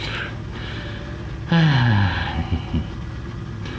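Racing motorcycles idling on the starting grid. About two seconds in, one engine gives a sharp throttle blip, and its revs fall quickly back toward idle.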